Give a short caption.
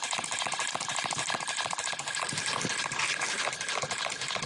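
Fly reel's click-and-pawl ratchet clicking rapidly and steadily as line is wound in on a hooked trout, close to the microphone.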